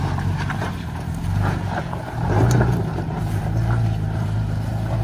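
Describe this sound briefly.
Pickup truck engine working at low speed as it crawls over rock, the drone swelling and easing with the throttle.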